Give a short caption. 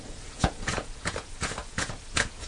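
A deck of tarot cards being shuffled by hand overhand-style.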